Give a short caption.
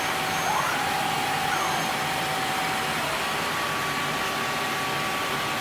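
Index ABC CNC turning center running under power: a steady hissing machine hum with a constant motor whine.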